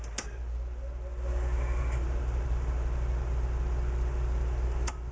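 A click, then about a second later an electrically powered shop machine starts and runs steadily over a low hum, with a second click near the end. This is the load that the panel's ammeter registers at about 10 amps.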